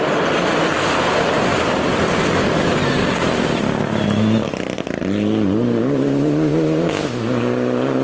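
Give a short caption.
Mitsubishi Lancer Evolution rally car's turbocharged four-cylinder engine revving hard through the gears as the car passes, its pitch climbing and dropping again at each shift. The sound jumps abruptly several times where separate passes are cut together.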